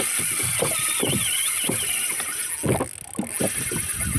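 Fishing reel's drag screaming, a high-pitched buzzing whine, as a big yellowfin tuna strips line on a run; it fades after about three and a half seconds. Irregular low knocks sound underneath.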